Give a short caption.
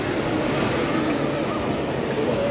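Steady ambience of a large, echoing exhibition hall: a murmur of visitors' voices and a hum.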